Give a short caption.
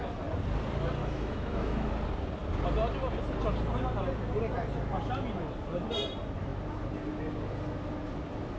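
Busy street ambience: many people talking.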